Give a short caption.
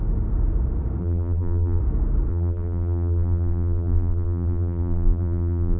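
Car cruising at expressway speed heard from inside the cabin: steady tyre and road rumble under the engine's drone, with a steady low hum throughout.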